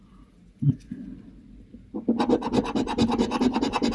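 Coin scraping the latex coating off a paper scratch card in rapid back-and-forth strokes, starting about halfway through after a single light knock.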